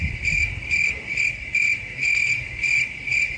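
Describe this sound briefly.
Cricket chirping.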